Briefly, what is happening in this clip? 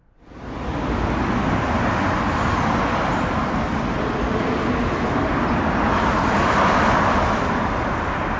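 British Airways Boeing 747-400 on final approach.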